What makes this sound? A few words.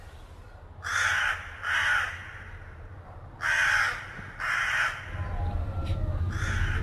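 crow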